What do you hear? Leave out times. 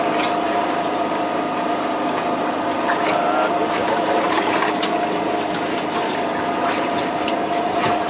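A boat's motor humming steadily with a few steady tones under a light hiss, and scattered small clicks and taps on top.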